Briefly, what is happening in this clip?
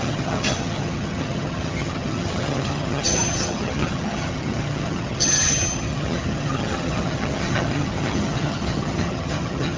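Loaded open-top hopper cars of a freight train rolling past at close range, with a steady rumble of steel wheels on the rail. Brief high-pitched wheel squeals break in about half a dozen times.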